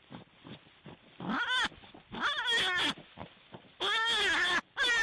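Shiba Inu dogs vocalizing: a few soft grunts, then a string of howls that rise and fall in pitch, the last two long and loud.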